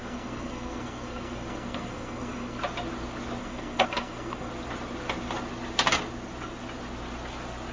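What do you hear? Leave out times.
Steady bubbling and trickling of aquarium water under a constant hum from the fish room's pumps and air lines, with scattered short clicks and splashes as a fish net is worked through a glass tank.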